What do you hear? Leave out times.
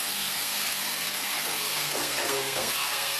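Angle grinder with an abrasive disc grinding the steel body shell.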